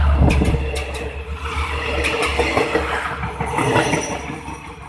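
Passenger train coaches rolling past close by: a steady low rumble of steel wheels on the rails with repeated sharp clicks and clatter, easing off near the end as the last coach goes by.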